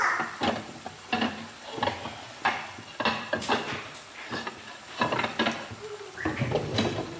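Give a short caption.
Metal fork clinking and scraping against a pot while turning chicken pieces frying in bubbling oil, over a steady sizzle of the frying. The pot's glass lid clatters as it is lifted off and set aside.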